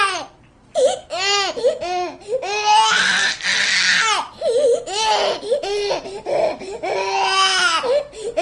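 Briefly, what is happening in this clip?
Infant crying hard: a continuous run of wailing cries, each rising and falling in pitch.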